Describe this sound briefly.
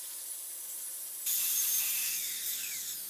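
Dental handpiece running steadily with a high hiss as it grinds the leftover bracket adhesive off the teeth after braces removal.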